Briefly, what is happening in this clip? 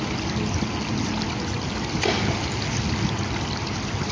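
Shallow rocky creek running steadily over stones, with a few sharp knocks.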